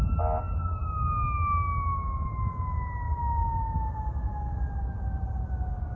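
A siren holding one steady tone for a second or so, then winding slowly and evenly down in pitch over several seconds, over a low steady rumble.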